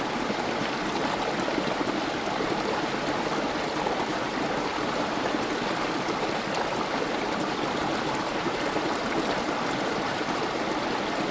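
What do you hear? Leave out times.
A small creek running steadily, water trickling and splashing over rocks in a little cascade into a pool.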